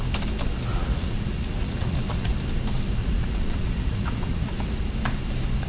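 Typing on a computer keyboard: quiet, irregular keystrokes as a line of code is entered.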